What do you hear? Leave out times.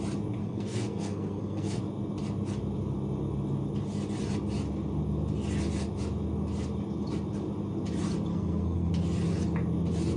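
Irregular short rubbing and rustling strokes of hands working food at a kitchen counter, made over a steady low hum.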